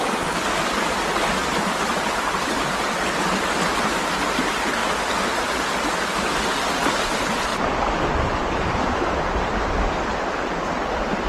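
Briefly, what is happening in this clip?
Shallow, fast river running over stones.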